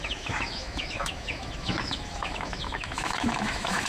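Small birds chirping over and over in short downward-sliding notes, with scattered light clicks and a brief rustling crackle about three seconds in.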